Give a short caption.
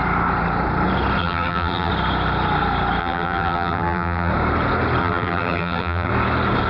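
Go-kart engine heard from on board, running continuously with its pitch rising and falling again and again as the kart speeds up and slows for the bends.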